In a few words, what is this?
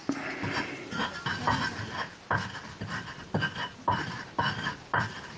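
grinding stone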